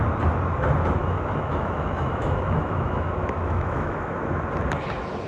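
R160 subway train heard from inside the car, running on the elevated track: a low rumble of wheels and running gear that fades gradually as the train slows into the station.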